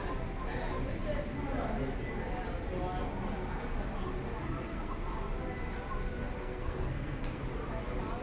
Yancheng, Kaohsiung - MRT station platforms
Waiting for the MRT, Sony PCM D50 + Soundman OKM II